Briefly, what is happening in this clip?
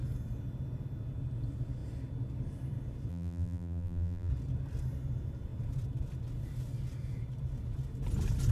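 Road noise heard inside a slowly moving car: a steady low rumble.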